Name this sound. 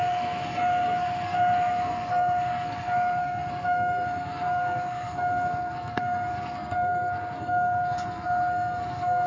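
level crossing alarm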